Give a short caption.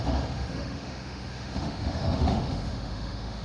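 Diesel engines of a crawler excavator and a backhoe loader running steadily.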